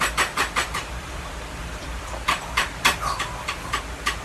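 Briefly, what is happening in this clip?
A person gulping down a thick drink.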